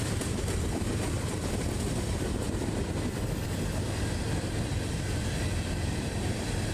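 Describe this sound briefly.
Freight train tank cars rolling past close by: a steady rumble and rattle of steel wheels on rail, with a few sharp clicks over rail joints.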